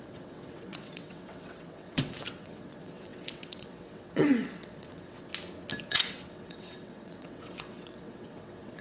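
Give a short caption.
Close-miked chewing of saucy seafood.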